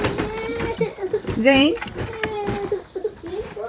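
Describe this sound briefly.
Young children's voices babbling and calling out without clear words.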